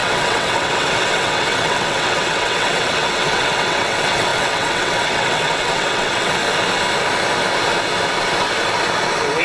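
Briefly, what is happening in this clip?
Handheld MAP-Pro gas torch burning with a steady, loud hiss as its flame is held on an asphalt shingle for a timed open-flame burn test.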